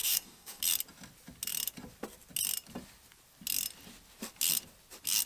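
Hand ratchet clicking in about seven short runs, one roughly every second, as a bolt on the rear brake's emergency-brake cable bracket is worked loose.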